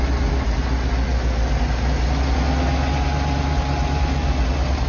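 International 549 V8 gasoline engine of a 1968 International Fleetstar A truck idling steadily, heard close up in the open engine bay.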